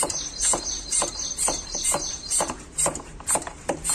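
Hand pump of a bottle-top pressure sprayer worked in and out, pumping air into a plastic soda bottle: a regular rhythm of pump strokes, about two a second.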